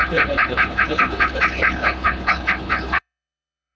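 A man laughing hard in a rapid, even run of loud bursts, about five or six a second, with a honking, quack-like edge. It cuts off suddenly a little over three seconds in.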